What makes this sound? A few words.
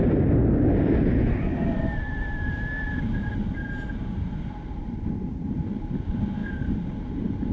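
wind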